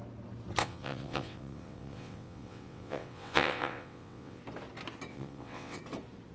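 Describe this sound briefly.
Irregular knocks, clicks and clatters of kitchen handling: a stiff stainless steel refrigerator door being tugged open, its freezer drawer pulled out and food and cookware moved about, over a low steady hum.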